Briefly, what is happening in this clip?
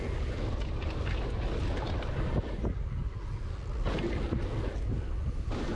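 Heavy wind rumble on the microphone of a downhill mountain bike ridden fast on a dirt trail. Sharp knocks and rattles from the bike going over bumps come through several times.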